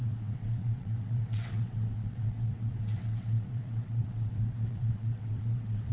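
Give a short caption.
Steady low hum of running equipment.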